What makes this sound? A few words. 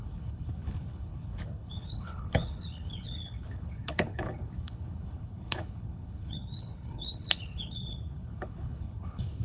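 bird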